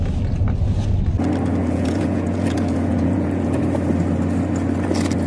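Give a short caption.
Eating sounds: a plastic fork clicking and scraping in a plastic takeout tray, and chewing, over a steady low hum in a car cabin.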